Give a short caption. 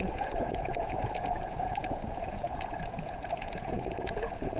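Underwater sound picked up by a camera held below the surface while snorkeling over a coral reef: a steady muffled watery rush with scattered small clicks and crackles.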